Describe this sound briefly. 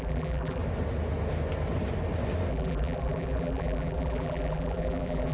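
Interior sound of a Scania N280UD double-decker bus's DC09 nine-litre five-cylinder diesel and ZF Ecomat automatic gearbox pulling away.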